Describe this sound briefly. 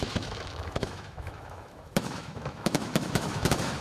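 Fireworks display: aerial shells bursting in rapid succession, a dense run of booms and sharp bangs.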